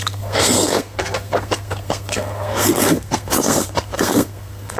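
Close-miked slurping of chili-sauced noodles, three long slurps with wet chewing and mouth clicks between them.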